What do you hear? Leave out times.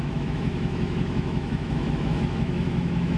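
Dodge Challenger Hellcat's supercharged 6.2-litre HEMI V8 running at low speed with light throttle as the car creeps up onto drive-on ramps.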